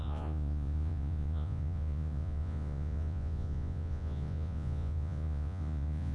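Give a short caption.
A motorboat's engine runs with a loud, steady low drone, while passengers' voices rise and fall over it.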